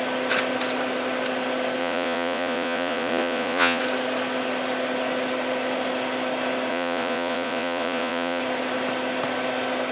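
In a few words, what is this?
machine hum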